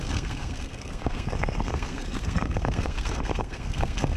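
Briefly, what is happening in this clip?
Downhill mountain bike rolling fast down a dirt trail: wind rushing over the microphone, with the tyres on loose dirt and the bike's chain and parts rattling and knocking over bumps throughout.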